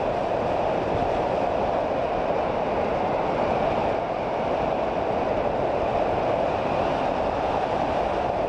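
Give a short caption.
Steady, loud rush of airflow over a wing-mounted GoPro on a hang glider in flight, with no breaks.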